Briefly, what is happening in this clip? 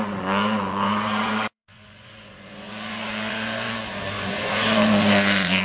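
Peugeot 106 rally car's engine revving hard through bends, its pitch dipping and rising again and again as it changes gear and takes the corners.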